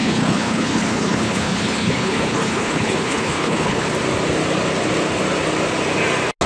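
Steady rushing noise of fast-flowing floodwater, cut off abruptly for a moment near the end.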